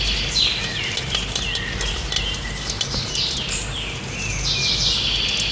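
Birds chirping, a run of short high calls that fall in pitch, repeating throughout, with scattered sharp clicks and a low steady rumble beneath.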